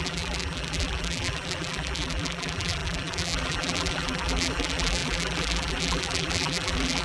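Waterfall in flood: swollen, muddy water rushing over the falls in a steady, even noise. The rush steps up a little louder about three and a half seconds in.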